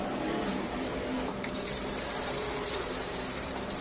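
Hand-sanding a wooden knife part with sandpaper: from a little under two seconds in, a steady, scratchy rubbing hiss of abrasive paper on wood. Lighter tool work on the wood comes before it.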